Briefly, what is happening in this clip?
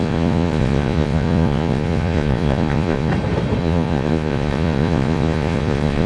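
Freight train of covered hopper cars rolling steadily past, wheels clattering over the rail joints, with a railroad grade-crossing bell ringing under the train noise.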